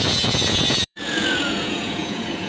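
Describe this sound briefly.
Angle grinder with a cut-off disc cutting through old saw-blade steel, a loud steady high whine with grinding noise.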